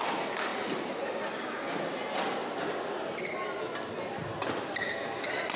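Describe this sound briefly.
Badminton rackets striking a shuttlecock in a singles rally.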